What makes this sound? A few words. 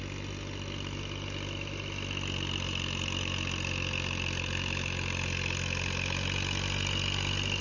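tractor engine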